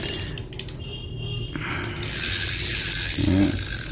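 Small spinning fishing reel being worked by hand: a quick run of ratchet-like clicks, then from about halfway through a steady whir as the handle is cranked and the rotor spins fast.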